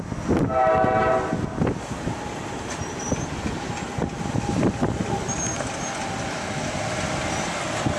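Train horn giving one short blast about half a second in, over the rumble and scattered knocks of a train moving through the grade crossing.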